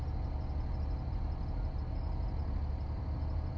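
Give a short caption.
Cabin noise of a Volvo B9R coach with Caetano Levante body on the move: the rear-mounted six-cylinder diesel's steady low drone mixed with road and tyre noise.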